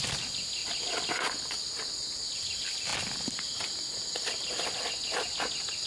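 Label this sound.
tamping bar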